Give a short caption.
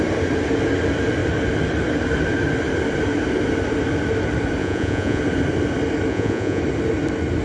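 Metro Trains Melbourne suburban electric train approaching and running past on the adjacent track.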